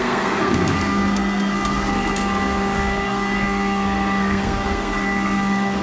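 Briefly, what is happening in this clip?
Sanitaire commercial upright vacuum cleaner running steadily as it is pushed over carpet, a constant motor hum. The pitch dips briefly a couple of times, and there are scattered faint ticks.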